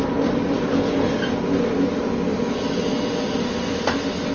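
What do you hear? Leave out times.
Train running, heard from the driver's cab, with steady rumble.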